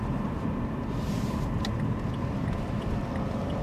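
Steady low rumble of a car's engine and tyres heard from inside the cabin while driving at low speed, with a brief hiss about a second in.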